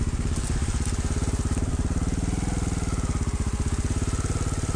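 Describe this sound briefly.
Trials motorcycle engine running at low revs, its pitch rising and falling with small throttle changes.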